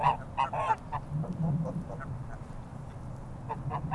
Quartier des Bruyères, Ottignies-Louvain-la-Neuve, Belgique - Unhappy geese
Near the lake, geese are unhappy of my presence. Fshhhh !
Ottignies-Louvain-la-Neuve, Belgium